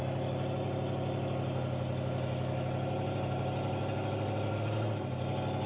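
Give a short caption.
Rock crawler's engine running under load at a steady, held rev as the buggy crawls up a steep rock ledge.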